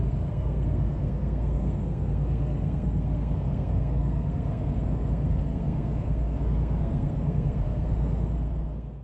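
Steady low rumble of a semi truck driving at highway speed, heard from inside the cab: engine and road noise. It cuts out suddenly near the end.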